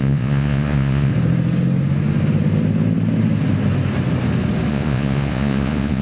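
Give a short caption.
Diesel engines of tracked armoured vehicles running under load, the engine note rising and falling again and again over a continuous rumble.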